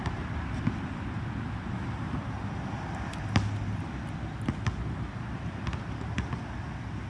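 Basketball play on an outdoor court: scattered knocks of a ball bouncing, and a sharper clank about three and a half seconds in as a shot hits the rim, over a steady low background rumble.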